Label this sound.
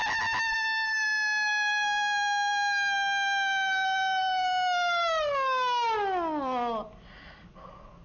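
scream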